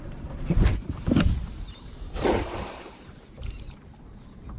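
Two sharp knocks, then a short splash as a cast net lands on the water, followed by quiet water noise while the net line is held.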